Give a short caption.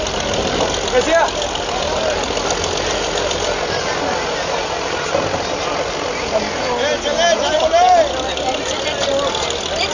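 Several people talking at once, with voices rising and falling throughout, over a steady low engine hum.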